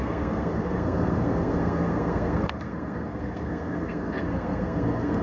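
Diesel locomotives of an approaching freight train, a steady low engine drone that slowly grows louder. There is a short click about two and a half seconds in.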